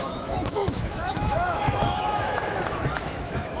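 Ringside sound of a kickboxing bout: shouting voices from the crowd and corners over a steady arena murmur, with a sharp thud right at the start and a few softer thuds from the fighters in the ring.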